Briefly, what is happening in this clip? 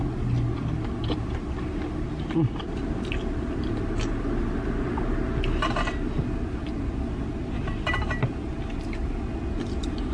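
A person chewing and biting bakso (Indonesian meatballs) and fried tofu pieces dipped in chili sambal, with wet mouth clicks and smacks; a few sharper clicks stand out.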